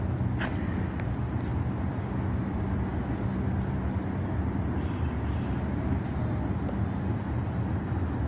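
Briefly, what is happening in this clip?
Steady low rumble of road traffic, even in level, with a few faint clicks.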